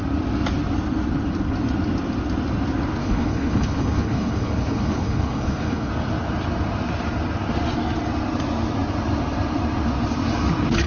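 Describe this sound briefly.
Scania S580 truck's V8 diesel engine idling, heard from inside the cab as a steady low hum.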